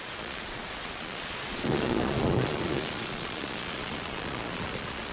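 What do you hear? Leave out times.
Steady rain falling.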